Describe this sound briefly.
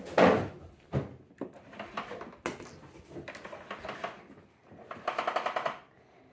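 Knocks and plastic clatter from an unplugged Dyson DC08 cylinder vacuum cleaner and its cord being handled and moved on a tiled floor; the motor is not running.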